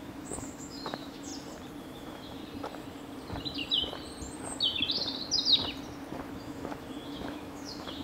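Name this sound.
songbird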